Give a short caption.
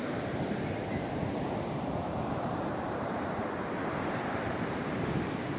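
Sea surf breaking and washing up a sandy beach in a steady rush, with wind blowing on the microphone.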